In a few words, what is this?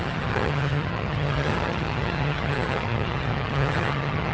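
diesel locomotive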